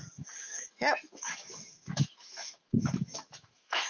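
A dog making several short, separate sounds with quiet gaps between them.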